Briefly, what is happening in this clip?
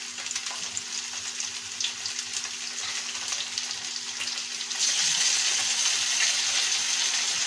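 Breaded fish frying in hot oil in a pan: a steady sizzle with a few sharp clinks of a utensil on the pan.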